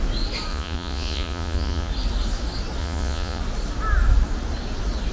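Small forest birds chirping in short, scattered high calls, with one louder, lower call about four seconds in, over a steady low rumble.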